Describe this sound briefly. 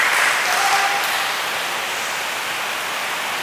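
Kendo sparring.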